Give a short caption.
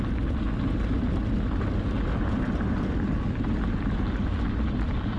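Steady wind rumble on the microphone over the crunch of tyres rolling along a gravel road.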